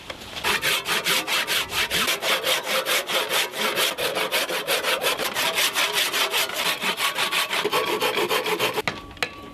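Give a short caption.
Saw cutting into a zebrawood handle blank in rapid, even strokes.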